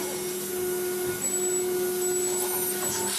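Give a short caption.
After a moment of silence, a small wheeled robot's machinery hums steadily.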